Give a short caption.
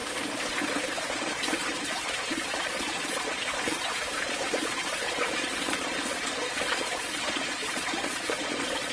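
Steady flowing water, a trickling stream, running on without a break.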